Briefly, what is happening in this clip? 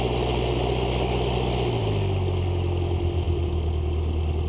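Cessna 152's Lycoming O-235 four-cylinder engine and propeller running at taxi power.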